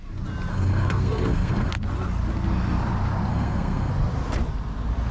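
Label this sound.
street noise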